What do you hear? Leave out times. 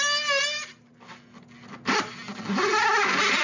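Cordless oscillating multi-tool buzzing as its blade cuts through drywall, in about four separate runs that stop and start.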